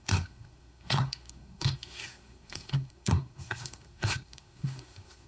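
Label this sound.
slime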